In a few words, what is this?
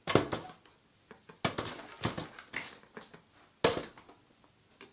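knock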